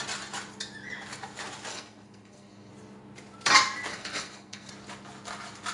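Dishes and utensils clattering on a kitchen counter as a tart dish and bowls are handled: scattered knocks and clinks, the loudest about three seconds in.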